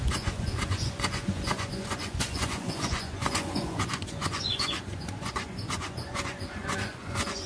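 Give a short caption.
Kitchen knife shredding cabbage on a plastic cutting board: a quick, uneven series of short chops of the blade striking the board.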